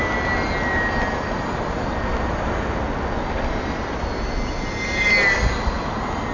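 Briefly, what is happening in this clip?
Small electric RC airplane motor with a high whine that wavers up and down in pitch as the throttle changes, over a steady rush of wind.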